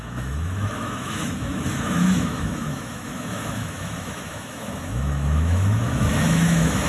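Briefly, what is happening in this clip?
4WD engines revving hard in deep mud.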